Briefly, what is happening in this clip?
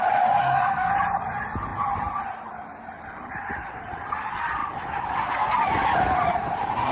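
Car tyres squealing in a long wavering squeal as a car drifts round a wet roundabout, with the engine running underneath.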